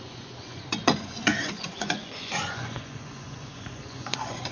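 A steel slotted spoon clinks and taps against a steel pot in a run of sharp clicks as freshly fried gulab jamuns go into the sugar syrup. Under it is the steady sizzle of more gulab jamuns frying in hot oil.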